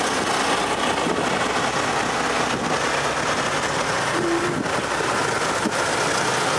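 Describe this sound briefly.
A convoy of diesel prime movers without trailers driving past close by one after another, a steady mix of heavy engines and tyre noise.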